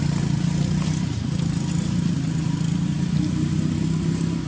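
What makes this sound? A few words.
vehicle engine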